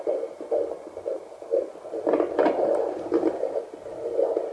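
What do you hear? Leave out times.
Fetal heartbeat through a handheld Doppler's speaker: fast, rhythmic pulsing.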